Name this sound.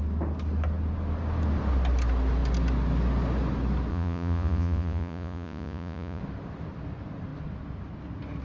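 hand tools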